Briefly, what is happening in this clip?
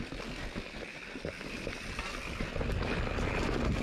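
Mountain bike riding over rough, rooty singletrack: rattling and knocking from the bike.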